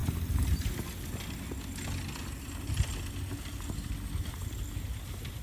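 A horse's hoofbeats on a sand arena, a run of dull irregular thuds as it canters.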